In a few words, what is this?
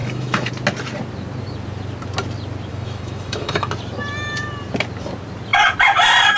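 rooster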